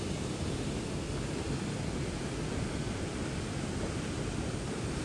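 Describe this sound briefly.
Steady rushing noise of flowing river water mixed with wind on the microphone.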